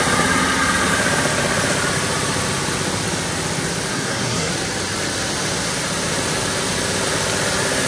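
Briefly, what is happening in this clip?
A motor-driven rug-cleaning machine running steadily, with a couple of short clicks late on.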